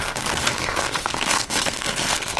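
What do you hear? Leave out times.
Plastic packaging crinkling and rustling as items are pulled out of a drone carrying bag during unboxing, with scattered light clicks and knocks.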